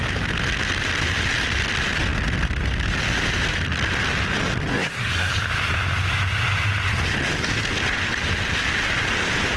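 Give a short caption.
Freefall wind rushing hard over a skydiver's helmet-camera microphone: a loud, steady roar of air.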